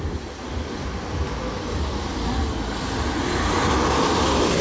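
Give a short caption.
Street traffic.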